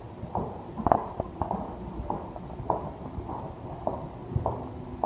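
Hoofbeats of a ridden horse in deep arena sand: a faint, uneven run of soft thuds about two a second.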